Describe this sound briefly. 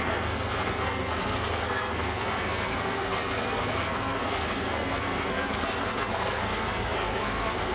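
Rotary drilling rig running: a steady engine-and-hydraulics drone with a strong low hum, unbroken throughout, while the kelly bar works in the drive head.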